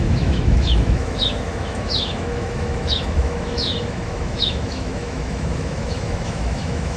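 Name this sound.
train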